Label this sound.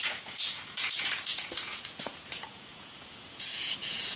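spray paint can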